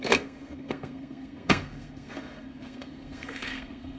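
Two sharp knocks about a second and a half apart, from things being handled on a kitchen counter, over a steady low hum.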